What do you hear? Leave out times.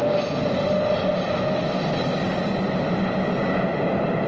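A train running.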